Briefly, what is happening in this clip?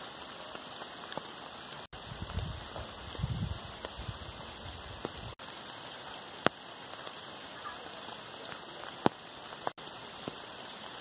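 Steady monsoon rain falling on leaves and ground.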